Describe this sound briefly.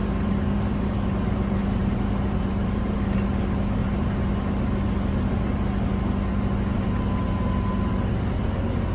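Rotax 914 engine and propeller of a Bristell light aircraft droning steadily in the cockpit on final approach.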